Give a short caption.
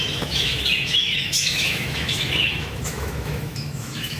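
Caged budgerigars chattering and chirping without pause, over a low background rumble.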